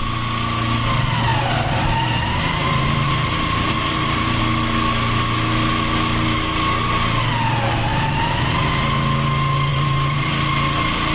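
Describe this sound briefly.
Floodwater rushing over the track bed of a railway tunnel, a loud steady noise.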